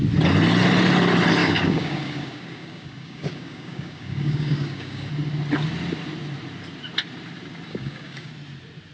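A 4x4's engine revving up under load, loudest for about a second and a half near the start and again more softly about halfway through, with a few sharp clicks and knocks in between.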